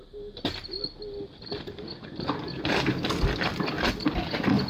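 1961 Zetor 25 two-cylinder diesel being turned over with the hand starting crank: irregular clattering knocks that get louder and quicker about three seconds in.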